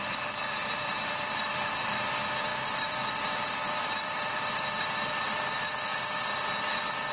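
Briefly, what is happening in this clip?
Colchester Student lathe running under power, its headstock gears whining.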